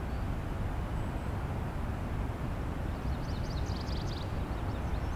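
Steady rushing of a river, heard as even white noise, with a bird chirping faintly near the start and then a quick burst of high twittering about halfway through.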